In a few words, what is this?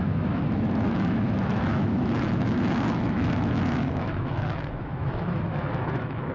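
jet engine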